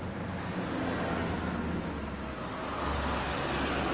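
Street traffic: a motor vehicle engine running close by over a steady road rumble, growing louder about three seconds in.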